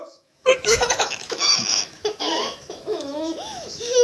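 A toddler girl laughing and giggling, with a short break to silence about half a second in.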